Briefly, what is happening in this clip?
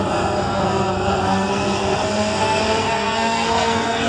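Pure Stock dirt-track race cars lapping the oval, engines running loud and steady, with several engine notes overlapping and rising and falling as the cars speed up and ease off around the turns.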